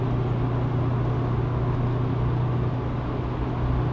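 Steady engine drone and road noise heard inside a car's cabin while cruising at highway speed.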